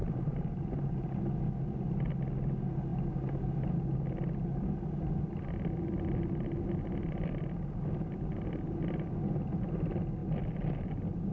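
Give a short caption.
Steady low rumble inside a car's cabin as it cruises at a constant speed: engine drone mixed with tyre and road noise.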